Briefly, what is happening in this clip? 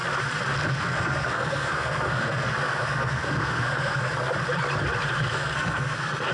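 Water rushing along the hull of a 470 racing dinghy under sail in a strong breeze, mixed with wind buffeting the microphone: a steady, loud noise.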